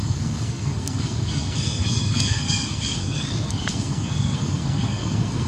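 A quick run of short, high chirping calls about one and a half seconds in, lasting a second or two, then two brief single chirps, over a steady low rumble.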